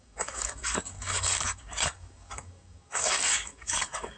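Pages of a paperback manga volume being flipped through by hand: a run of short papery rustles and swishes in two bouts, with one sharp flick of a page about two seconds in.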